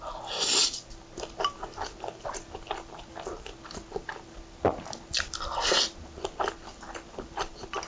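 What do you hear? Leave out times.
Close-miked eating of saucy instant fried noodles: wet chewing, biting and lip smacks throughout, with a few longer slurps of noodles, about four in all.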